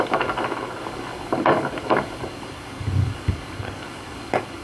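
Hollow chocolate Easter egg shell being broken apart by hand: a few scattered sharp cracks and snaps, the clearest about halfway in, a soft knock of pieces on the tabletop, and the plastic toy capsule inside being handled.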